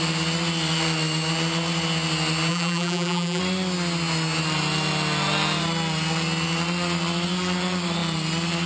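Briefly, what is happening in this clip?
Multirotor FPV drone's electric motors and propellers whining steadily, heard close up from its onboard camera.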